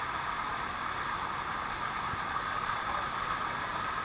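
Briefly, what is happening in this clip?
Shallow water rushing down a rock cascade, a steady, even rush.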